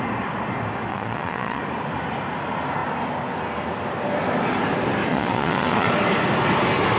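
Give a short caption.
Boeing 737 jetliner on final approach with gear down, flying low overhead.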